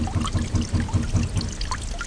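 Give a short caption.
Water trickling steadily, with small scattered drips and splashes.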